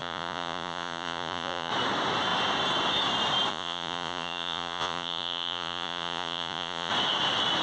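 Steady outdoor city ambience: an even hiss with no single sound standing out.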